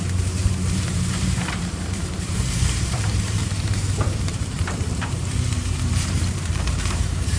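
Bacon-wrapped scallop and chicken skewers sizzling on a hot gas grill as mopping sauce is brushed onto them, a steady hiss with scattered small crackles and a low hum underneath.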